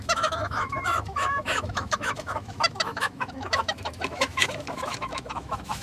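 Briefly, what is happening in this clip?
Serama bantam chickens clucking.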